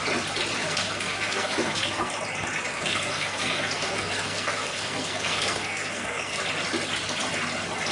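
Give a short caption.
Water pouring from a pond filter's outlet pipe into a turtle pond: a faint, steady splashing with small drips.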